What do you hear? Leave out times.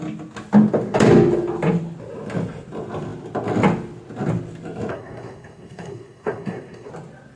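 Handling noise from an opened microwave oven: scattered knocks, clicks and rubbing from its sheet-metal cabinet as it is turned and shifted by hand.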